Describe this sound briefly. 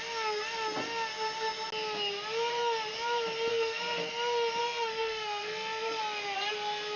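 Electric palm orbital sander running continuously as it is pushed across a wooden board, a steady motor whine whose pitch wavers slightly under hand pressure, with a few faint knocks.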